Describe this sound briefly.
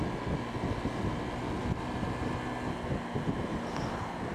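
Steady wind buffeting on the microphone of a rider on a Honda PCX scooter at road speed, with the scooter's single-cylinder engine and tyre noise running underneath.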